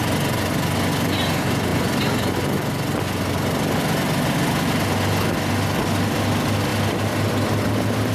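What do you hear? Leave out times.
Gator utility vehicle's engine running steadily while driving over a gravel road, with tyre and wind noise.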